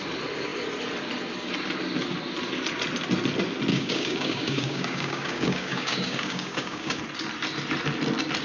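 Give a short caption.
Hornby OO-gauge model steam locomotive (Duchess class) running on the layout: a steady whirr from its small electric motor with rapid clicks of the wheels over rail joints and points.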